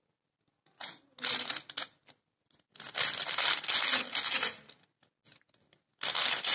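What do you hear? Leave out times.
A plastic Pyraminx puzzle being turned fast in a speed solve: its pieces click and rattle in bursts of rapid turns.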